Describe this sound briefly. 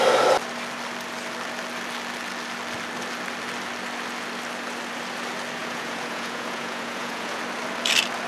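Gothenburg M32 low-floor tram passing close by.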